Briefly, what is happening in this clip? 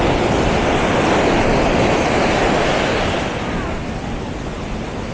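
Small surf breaking on a sandy beach and washing up the shore, a steady rushing that swells and eases.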